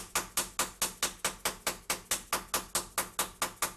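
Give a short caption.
Ratchet wrench clicking as it loosens the 3/8-inch square drain plug of a rear differential. There are a few short runs of clicks.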